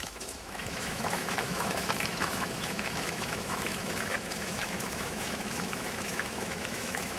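Footsteps of a large group walking together on a paved path, a steady shuffle with scattered sharper steps, getting louder about half a second in.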